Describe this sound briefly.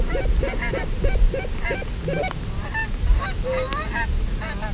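Canada geese honking.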